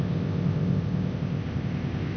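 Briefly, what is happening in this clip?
Lamborghini Huracán Performante's naturally aspirated V10 idling steadily as the car rolls slowly up at low speed.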